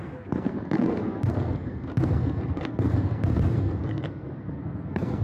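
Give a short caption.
Fireworks display: aerial shells bursting with sharp booms and rumbling echoes.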